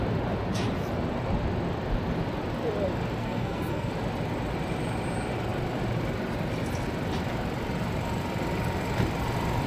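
Busy city street ambience: a steady low rumble of traffic with indistinct voices of passers-by.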